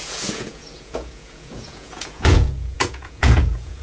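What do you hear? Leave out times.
Soft rustling of towels being pushed into a front-loading washing machine drum.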